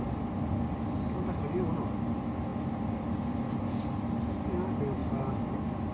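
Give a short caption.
Interior running noise of a Class 345 electric train at speed: a steady rumble of wheels on rail under a steady electric hum, with occasional light clicks and one sharper knock late on.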